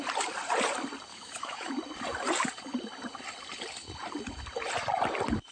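A hiker's feet wading and splashing through shallow river water, irregular splashes about once a second, cutting off abruptly near the end.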